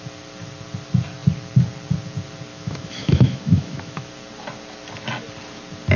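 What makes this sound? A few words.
electrical hum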